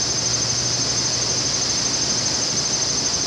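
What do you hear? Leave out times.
Crickets chirping in a dense, steady chorus: a high, continuous trill that hardly varies.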